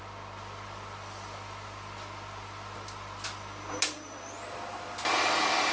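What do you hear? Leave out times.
Harrison 190 lathe running while a lapped carbide insert takes a finishing facing cut across a spinning brass disc. A few clicks come as it is set going.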